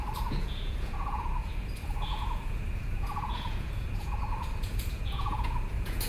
碧湖公園, Taipei City - Parks and Community
Frogs sound, Insects sound, Aircraft flying through, Traffic Sound
Neihu District, Taipei City, Taiwan, 4 May, 10:54